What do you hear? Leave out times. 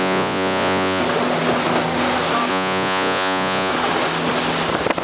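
Passenger speedboat under way at speed.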